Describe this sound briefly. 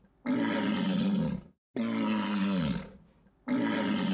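A big cat calling.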